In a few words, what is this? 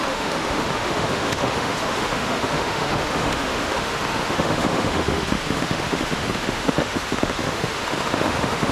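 rain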